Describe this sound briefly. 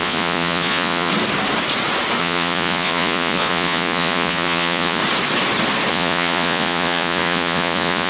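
Heavy rain mixed with hail falling in a steady, even rush.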